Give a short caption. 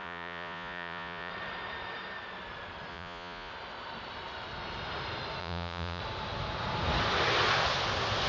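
Large jet airliner's engines: a high whine that slides slightly down in pitch.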